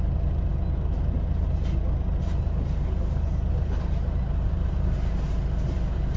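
Scania OmniCity single-deck bus's diesel engine and running noise heard from inside the passenger saloon: a steady low rumble with a few light rattles.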